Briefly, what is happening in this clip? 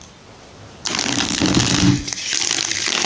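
A deck of tarot cards being shuffled by hand.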